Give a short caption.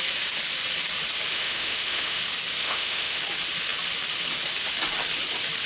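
Beef burger patty sizzling steadily on a hot flat griddle pan.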